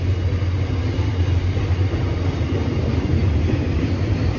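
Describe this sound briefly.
Container freight train's wagons rolling past on the rails: a steady, heavy rumble of wheels on track.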